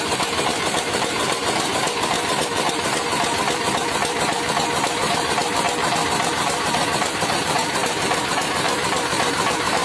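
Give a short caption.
Stationary diesel engine running steadily with a fast, even knock, belt-driving a rice huller that is hulling paddy as it is fed in.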